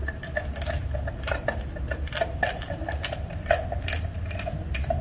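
Hand screwdriver with a Torx T25 bit turning a small screw into a driving-light housing, giving short, sharp clicks a couple of times a second at an uneven pace.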